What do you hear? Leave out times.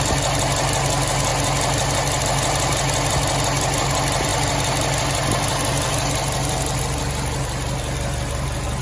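2006 Subaru STI's turbocharged 2.5-litre flat-four idling steadily. It runs smoothly on cylinder four, its misfire cured by replacing fouled spark plugs.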